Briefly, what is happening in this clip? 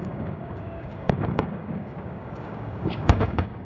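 Fireworks going off overhead: a string of sharp bangs and cracks at irregular intervals, some in quick pairs.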